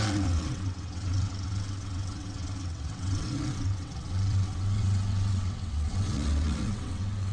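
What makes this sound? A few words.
car engine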